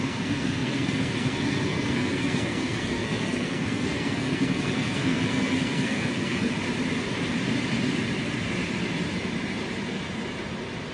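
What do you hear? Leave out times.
SNCF TER train of Corail coaches worked by a BB 22200 electric locomotive, moving through the station: a steady rumble of wheels and running gear with a low hum.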